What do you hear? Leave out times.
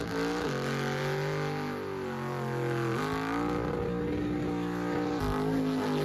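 Burnout car's engine held at high revs while its rear tyres spin on the skid pad. The revs drop and climb back several times.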